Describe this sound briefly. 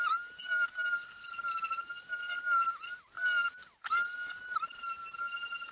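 Corded electric orbital sheet sander running on wood, a steady high motor whine that dips slightly in pitch whenever it is pressed against the work.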